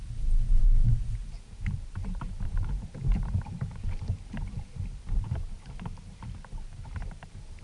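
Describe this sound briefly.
Lake water lapping and slapping against a small boat's hull.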